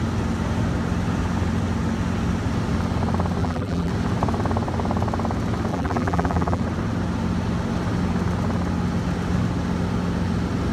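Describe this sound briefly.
Robinson R22 helicopter in cruise flight, heard from on board: a loud, steady drone of engine and rotors with a low hum that holds one pitch.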